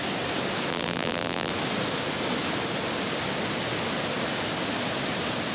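Water pouring out of a dam's gate and churning over rocks below: a loud, steady rush of white water.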